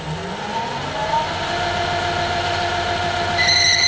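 Metal lathe starting up: the motor and drive rise in pitch over the first second or so, then run steadily with a whine. A short high squeal comes near the end.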